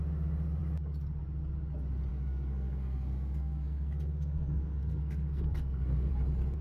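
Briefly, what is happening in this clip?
Diesel engine of a John Deere 200LC (Hitachi EX200) excavator running steadily as the machine works.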